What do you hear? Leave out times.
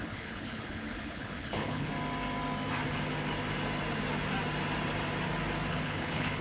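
Compressed air hissing steadily through a pneumatic filter-regulator.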